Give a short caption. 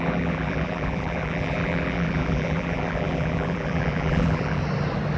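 Jet airliner engines heard from a distance as a steady rushing noise with a low hum, growing gradually louder, mixed with wind buffeting the microphone.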